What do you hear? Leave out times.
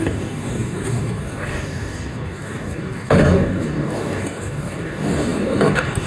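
Cardboard and plastic packaging of a keyboard box being handled and rustled.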